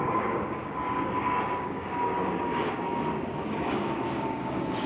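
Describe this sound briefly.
Twin-engine widebody jet airliner climbing out overhead after takeoff: loud jet engine noise with a fan whine that slowly falls in pitch as the aircraft passes and moves away.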